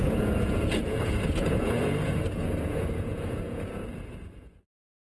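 Porsche 911 rally car's flat-six engine revving hard as the car drives past at speed on a loose gravel track, with a sharp crack about a second in. The engine fades as the car moves away and the sound cuts off abruptly near the end.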